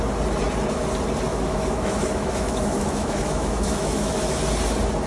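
Water jet from a hand-held spray nozzle hissing against the inside of an oily water separator tank, over the steady hum of a ship's engine-room machinery. The spray hiss grows brighter about two-thirds of the way through.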